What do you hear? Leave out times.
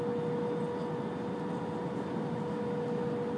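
Airbus A321 cabin noise on final approach.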